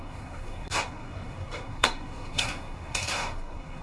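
Rice wine poured into a hot wok, then a metal spatula scraping and clanking against the wok as cabbage and pork are stir-fried, about one stroke a second, one of them leaving a brief metallic ring.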